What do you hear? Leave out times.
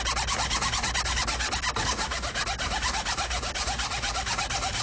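A small piece of hardened glue rubbed back and forth on a flat metal hand file, filing away the excess dried glue.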